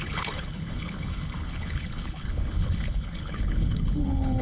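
Wind rumbling on the microphone at the water's edge, with a single sharp click about half a second in and a short falling tone near the end.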